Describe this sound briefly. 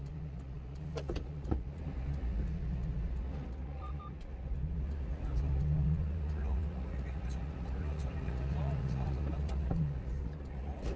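A 1-ton refrigerated box truck's engine idling steadily while stopped.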